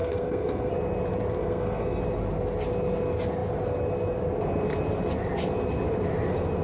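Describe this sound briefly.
Pigeons pecking grain off a concrete floor.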